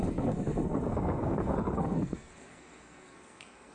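Loud wind buffeting the microphone outdoors, a dense low noise that cuts off abruptly about two seconds in, leaving a much quieter steady background noise.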